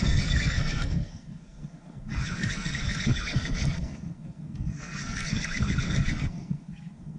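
Fishing reel cranked in three bursts of a second or so, a fast ticking whir, while a hooked bass bends the rod. A low rumble runs underneath.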